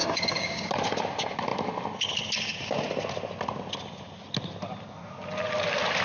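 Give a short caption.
Tennis rally on a hard court.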